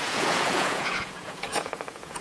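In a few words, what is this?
water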